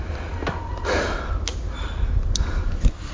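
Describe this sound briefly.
Wind rumbling on the microphone.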